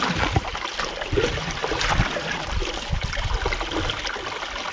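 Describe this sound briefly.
Water gushing from a PVC feed pipe into a homemade kettle-bowl hydrocyclone and swirling around it in a steady rush.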